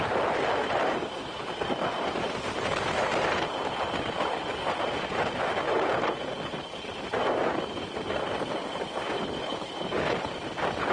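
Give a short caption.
Steady wind and road noise of a bike moving along an open road, swelling and easing, with a faint steady high whine.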